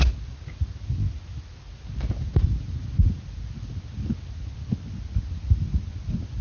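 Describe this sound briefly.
Rumbling handling noise on a phone microphone, with several sharp plastic clicks.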